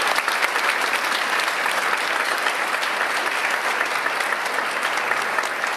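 Audience applauding: many people clapping together in a dense, steady patter that eases slightly near the end.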